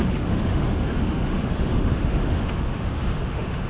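Wind rumbling on the microphone over the low, steady noise of boats on the water, with a few faint ticks.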